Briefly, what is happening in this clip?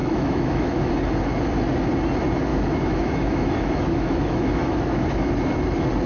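Cabin noise inside an Airbus A320 on descent, heard beside the wing: the turbofan engine and rushing air make a loud, even rumble with a faint steady high whine over it.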